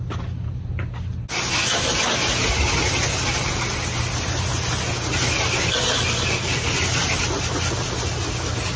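Garden hose spray nozzle spraying water against the front door and siding: a steady hiss that starts suddenly about one and a half seconds in and cuts off near the end.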